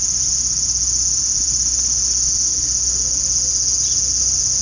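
A chorus of cicadas in summer trees: a steady, high buzz with a fast pulsing texture, over a steady low rumble.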